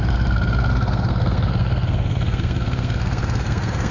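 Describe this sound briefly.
Heavy diesel goods trucks and a bus passing close on a hill road, a steady deep engine drone with tyre noise.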